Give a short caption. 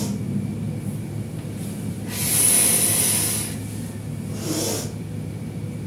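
A woman breathing hard during a toe-touch stretching exercise.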